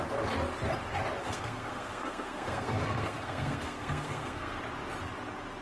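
Plastic toy dump trucks loaded with sand being pushed and handled by hand, with a series of short scrapes and knocks, the loudest about two and a half seconds in, over a low, uneven rumble.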